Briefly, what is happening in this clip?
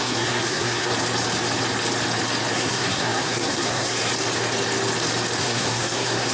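Steady hiss of food cooking in a pan on the stove, with a faint low hum underneath.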